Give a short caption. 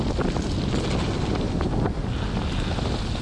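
Wind buffeting the microphone of a mountain bike's ride camera during a descent: a loud, steady rushing rumble, heaviest in the low end, with no speech.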